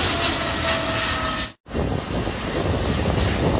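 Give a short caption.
Jet airliner passing low overhead on approach, its engine whine falling steadily in pitch as it goes by. After a sudden cut, a twin-engine wide-body airliner landing, its jet engine noise rough and fluctuating.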